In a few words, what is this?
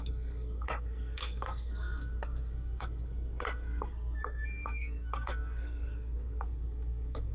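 pop-it toy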